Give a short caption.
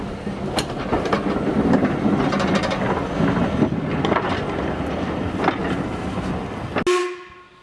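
Robert Stephenson and Hawthorns 0-4-0 saddle tank steam locomotive and its coach passing close at low speed: steam hissing at the engine, and wheels clicking and knocking irregularly over the rail joints.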